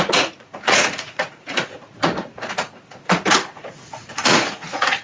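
Plastic side cover of a Mitsubishi Kirigamine FZ wall-mounted air conditioner being unclipped and pulled off: an irregular run of sharp plastic clicks and knocks as its catches release, loudest about four and a half seconds in.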